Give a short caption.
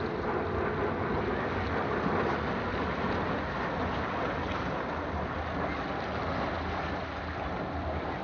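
Small sea waves washing against shoreline rocks, with wind buffeting the microphone.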